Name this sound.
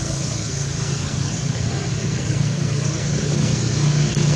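vehicle engine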